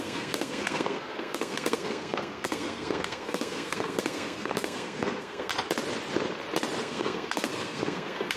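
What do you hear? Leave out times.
221-shot consumer fireworks cake (M221 The Godfather) firing a rapid, continuous barrage of shots and aerial bursts.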